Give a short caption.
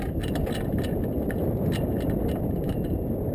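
Steady low rumble of wind buffeting the camera microphone in a small open boat, with scattered light clicks and knocks throughout.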